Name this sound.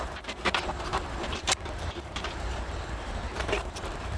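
cable handling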